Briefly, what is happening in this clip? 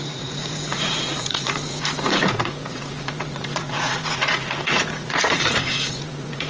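A compact disc and its plastic double jewel case being handled: irregular plastic clicks and rustling.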